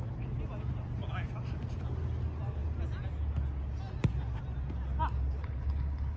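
Scattered shouts of players over a steady low rumble, with one sharp thud of a football being kicked a little under four and a half seconds in.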